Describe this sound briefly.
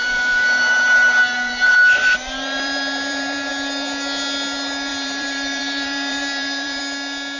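Small electric air-mattress pump running with a steady motor whine.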